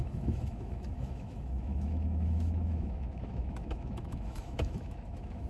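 Pickup truck driving slowly, heard from inside the cab: a low engine and tyre rumble that grows louder for a second or so in the middle, with a few light clicks.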